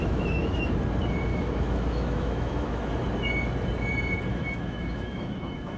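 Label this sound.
steam locomotive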